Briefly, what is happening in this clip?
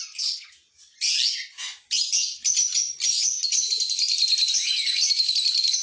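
Caged lovebirds chattering.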